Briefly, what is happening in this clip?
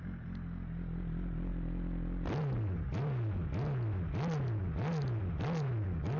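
Suzuki GSX-R1000R inline-four with a Yoshimura slip-on muffler, revved in short throttle blips while standing in neutral.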